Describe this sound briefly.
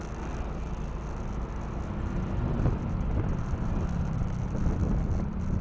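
Motorcycle engine running steadily with road and wind noise, heard from the bike itself.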